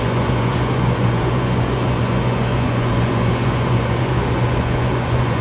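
Steady low mechanical hum over a constant even hiss, like an air-conditioning unit running; no thunder.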